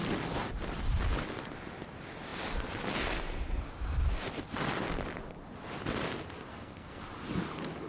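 Nylon shell of a down sleeping bag rustling and swishing in repeated strokes as it is turned inside out and rolled up tightly by hand, with a couple of dull thumps of handling.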